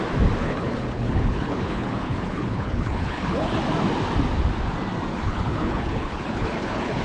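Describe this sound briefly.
Sea waves breaking and washing up a sandy beach.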